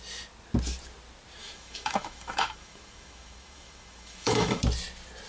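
Knocks and clicks of painting gear being handled on a concrete floor: a wooden paperweight straightened on the paper and a paint-mixing dish set down. A dull thump about half a second in, a few light clicks, then the loudest knock near the end.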